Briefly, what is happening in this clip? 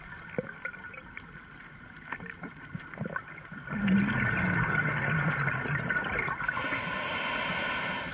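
Scuba regulator breathing underwater.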